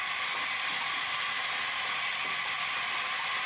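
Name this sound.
tap water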